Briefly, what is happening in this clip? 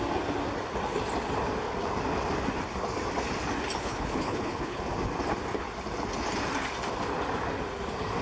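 Diesel locomotive hauling a passenger train, sounding its horn.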